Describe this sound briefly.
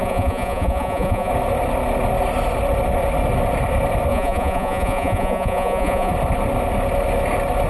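Fire water tender's engine running steadily as the truck drives off-road over rough ground, a constant drone with an even pitch.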